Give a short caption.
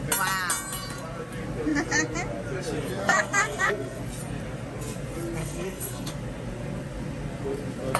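Metal spatula clinking and scraping on a steel teppanyaki griddle.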